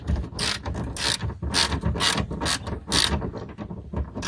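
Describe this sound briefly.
Ratchet wrench with a 14 mm socket clicking rapidly as it undoes the bolts holding a BMW F30 door mirror. The clicking comes in two long spells with a quiet pause between.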